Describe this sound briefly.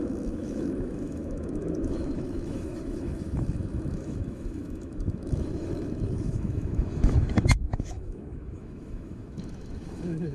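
Steady wind noise on the microphone while a spinning reel is cranked against a hooked bream on a bent rod.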